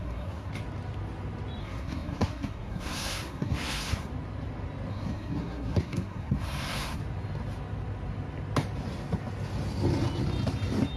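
A cardboard shipping box being opened by hand: packing tape slit and torn away in a few short rasping bursts, with cardboard rubbing and several sharp clicks and taps.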